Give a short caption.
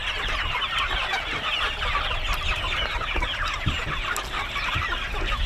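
A large flock of chickens clucking and calling all at once in a dense, unbroken chatter.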